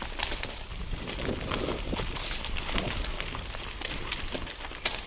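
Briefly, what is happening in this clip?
Bicycle rolling along a dirt forest trail, its tyres crackling through dry leaf litter and the frame rattling with many small clicks over the bumps.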